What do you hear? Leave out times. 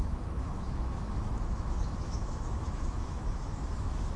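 Outdoor nature ambience.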